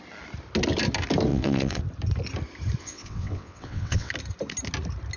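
Metallic clinking and rattling of a spinnerbait's blades and hook as a just-landed bass is unhooked by hand, with sharp clicks throughout and a louder scuffle of handling about half a second in.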